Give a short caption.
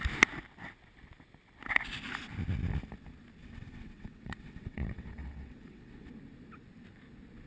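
Wind buffeting the camera microphone in gusts, with scattered clicks and knocks from the camera being handled.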